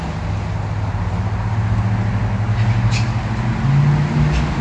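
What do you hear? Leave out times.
A motor vehicle's engine running.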